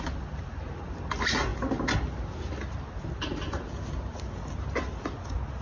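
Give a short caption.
Rubber inner seal being worked by hand into the groove of a steel hydraulic cylinder gland.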